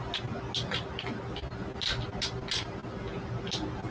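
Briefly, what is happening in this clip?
Scattered light clicks and ticks, about ten irregularly spaced, as hands adjust threads and tama bobbins on a marudai braiding stand, over a faint steady hum.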